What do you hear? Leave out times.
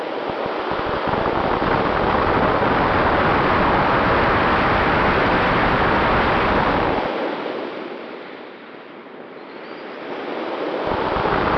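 Airflow rushing over the onboard camera's microphone on a flying ASW 19 glider.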